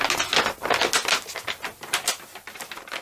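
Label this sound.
paper envelope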